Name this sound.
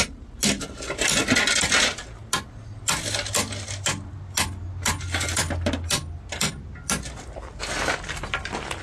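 rake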